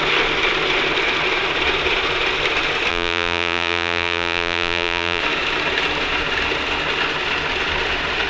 Braunschweiger Hafen, Mittellandkanal, Deutschland - Hafen Mittellandkanal
Braunschweiger Hafen, Mittellandkanal, Hydrophone, Lastschiff fährt vorbei.
Projekt: TiG - Theater im Glashaus: "über Land und Mehr - Berichte von einer Expedition zu den Grenzen des Bekannten". TiG - Theater im Glashaus macht sich 2013 auf zu Expeditionen in die Stadt, um das Fremde im Bekannten und das Bekannte im Fremden zu entdecken. TiG, seit 2001 Theater der Lebenshilfe Braunschweig, ist eine Gruppe von Künstlerinnen und Künstlern mit unterschiedlichen Kompetenzen, die professionell erarbeitete Theaterstücke, Performances, Musik und Videofilme entwickelt.
Niedersachsen, Deutschland, 15 April 2013